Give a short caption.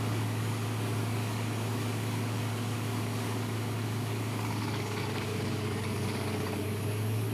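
Scania DC16 diesel engine running a drum wood chipper at full speed while the drum chips whole logs.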